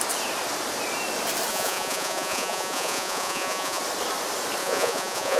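Steady outdoor background hiss with a few faint bird chirps. Near the end, soft puffs begin about twice a second: a bee smoker's bellows being pumped to keep the fuel burning.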